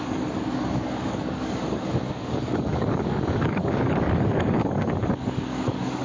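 Two condenser fan motors on a York chiller running: a steady motor hum under the rush of moving air. Wind buffets the microphone, loudest in the middle.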